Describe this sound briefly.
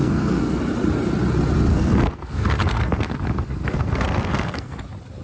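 Motorcycle engine running while riding.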